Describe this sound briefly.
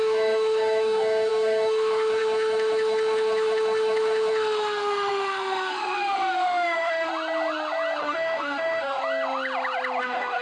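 Several fire engine sirens wailing and alternating two-tone over a loud, steady motor-driven warning siren, sounded together for the 'W' Hour commemoration of the Warsaw Uprising.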